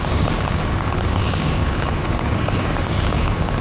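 Soft rubbing of a cotton wad over a 23-karat gold-leafed ball finial, with faint irregular ticks and crackles: burnishing off the loose leaf shavings where the sheets overlap.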